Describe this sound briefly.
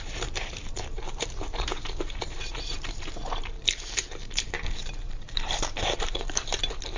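Close-miked chewing of fried skewered food and spicy fire noodles: wet, sticky mouth sounds with many small clicks, and chopsticks tapping against the plate now and then.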